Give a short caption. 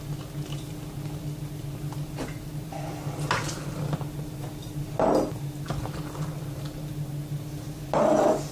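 Glass beer bottle and plastic funnel being handled while beer is poured into a plastic bottle.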